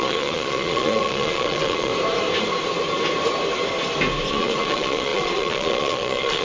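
Cooking at a wood-fired clay stove: a steady rushing noise from the fire and the wok. A few small utensil clicks, and a light metal knock about three and a half seconds in as the lid is set back on the wok.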